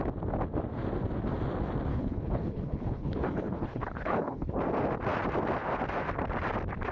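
Wind buffeting the camera's microphone in gusts, a heavy rumbling roar.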